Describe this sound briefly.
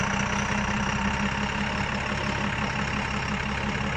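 Steady diesel engine idling sound, as laid over toy tractor footage.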